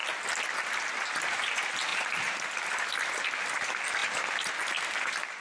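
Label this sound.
applause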